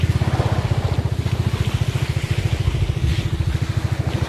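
A small engine running steadily, a rapid, even, low putter.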